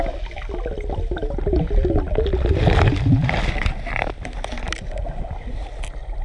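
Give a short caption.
Water sloshing and gurgling around an underwater camera during a dive.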